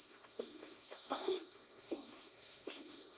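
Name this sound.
stirring stick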